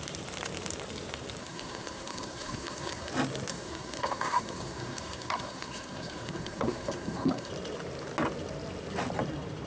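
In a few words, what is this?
frying steak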